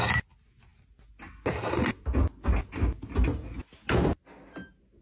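Front-loading clothes dryer door pulled open with a sharp clunk, followed by a run of rustles and soft thuds as a load of dry clothes is dragged out of the drum, with a louder clunk near the middle.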